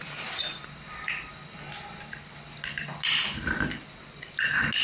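Knife and spoon clicking and scraping against a ceramic soup bowl while cutting beef in broth: a scattering of light clinks, the loudest a little past the middle, over a faint steady low hum.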